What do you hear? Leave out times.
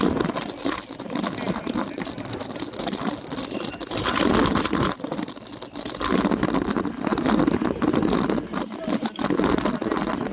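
Cyclo-cross bike rattling and jolting over a rough dirt course, heard from on board the bike, with a steady hiss.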